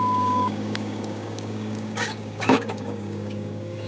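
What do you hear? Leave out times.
Kubota KX016-4 mini excavator's diesel engine running steadily, with knocks and clatter from the bucket and the soil it dumps.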